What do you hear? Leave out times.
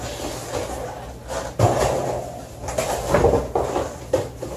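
Long cardboard box being handled and laid down on a table.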